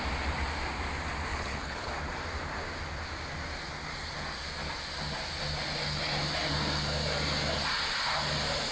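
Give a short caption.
BMW E46 M3's straight-six engine idling steadily, a low even hum that swells and fades slightly as the camera moves around the car.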